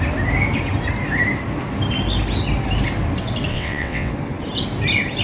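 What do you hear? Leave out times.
Small birds chirping in many short, quick, overlapping notes.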